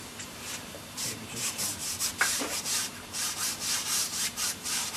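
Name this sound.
paint brush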